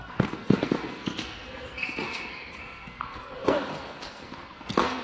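Tennis rally on a hard court: a string of sharp pops from racket strikes and ball bounces, with a sneaker squeak on the court surface about two seconds in.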